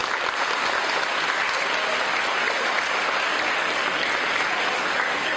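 Audience applauding loudly. The clapping starts suddenly and holds steady.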